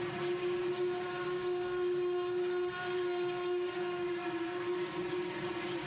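Steam locomotive whistle held in one long, steady blast over the noise of working steam.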